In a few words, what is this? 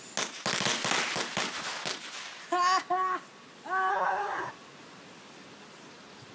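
firecrackers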